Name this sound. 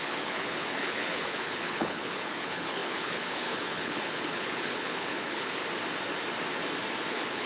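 background noise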